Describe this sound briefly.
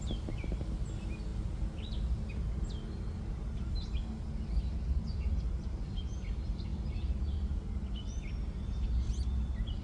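Outdoor garden ambience: scattered bird chirps throughout, over a low steady rumble.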